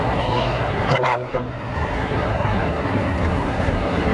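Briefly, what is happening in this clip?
Diesel engines of heavy trucks rumbling as they pull away one after another.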